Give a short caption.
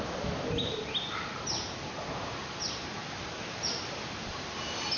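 Birds calling.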